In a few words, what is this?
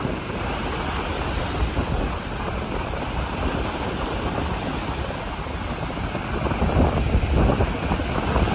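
wind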